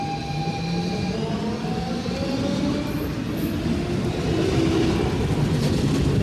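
Copenhagen S-train electric multiple unit accelerating: the whine of its traction motors climbs steadily in pitch while the rumble of wheels on rail grows louder.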